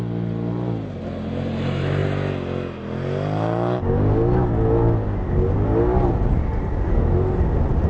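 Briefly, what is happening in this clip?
Polaris RZR Turbo S side-by-side's turbocharged twin-cylinder engine revving hard as it is driven around a dirt track. The pitch climbs and falls again and again.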